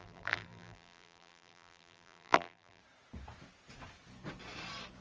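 Footsteps and knocks on a wooden plank floor, the loudest a single sharp knock a little under two and a half seconds in, over a steady low hum.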